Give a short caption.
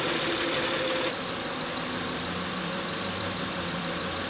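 2006 Acura TL's V6 engine idling, heard up close at the PCV valve during a valve test, with a steady whooshing hiss over the engine's run.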